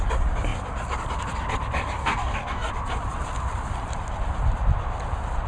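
A dog panting close to the microphone, in quick breathy strokes over a steady low rumble.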